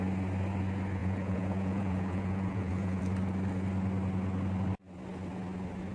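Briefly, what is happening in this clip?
Busy city street traffic with a steady low hum of engines running throughout. Two brief dropouts where the recording cuts.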